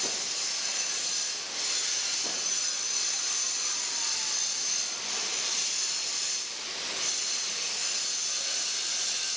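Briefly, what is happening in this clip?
EPS foam CNC shape cutting machine running while its wires cut through a foam block: a steady hiss, with faint whines that glide up and down in pitch.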